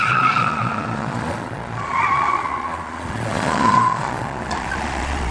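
A 1969 Ford Torino's 302 V8 running hard under load while its tyres squeal through tight cone turns. The squeal comes in three bursts: at the start, about two seconds in and about four seconds in.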